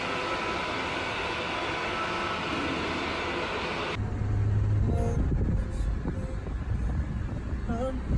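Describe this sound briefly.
A steady mechanical hum with several faint steady tones.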